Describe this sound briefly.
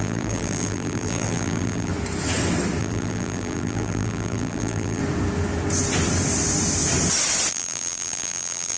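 CNC plasma cutting torch cutting steel plate.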